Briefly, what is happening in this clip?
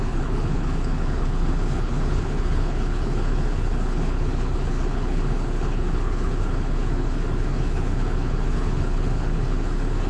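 MAN Lion's City LE Ü city bus running, with its D0836 EEV six-cylinder diesel and ZF Ecolife automatic gearbox heard from inside the passenger cabin ahead of the rear axle as a steady low drone.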